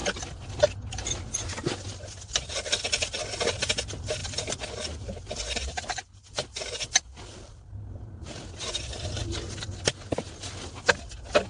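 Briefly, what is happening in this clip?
Irregular scraping and small metal clicks of hand tools prying at a seized rear lower ball joint on a BMW E60 suspension arm.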